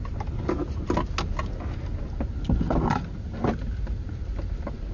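Plastic plugs and wires of a car-stereo wiring harness clicking and rattling as they are handled, with the loudest clicks about three seconds in.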